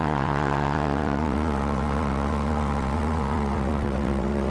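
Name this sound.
airboat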